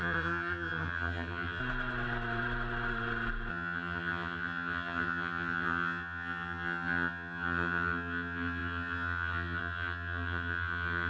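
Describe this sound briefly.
Cagiva Mito 125's two-stroke single-cylinder engine heard from onboard while riding, mostly at steady revs.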